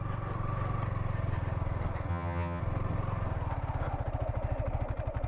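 Yamaha R15 M's 155 cc single-cylinder engine running at a steady, unchanging speed.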